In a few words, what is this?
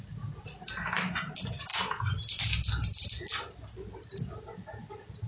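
clicking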